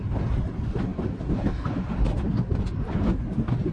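Wind and sea noise aboard a small open boat: a loud, steady low rumble with irregular knocks and clicks throughout.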